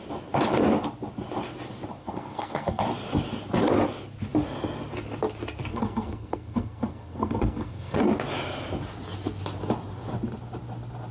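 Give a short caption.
Irregular knocks, thumps and rubbing as carpeted cat tree parts are handled and fitted together during assembly.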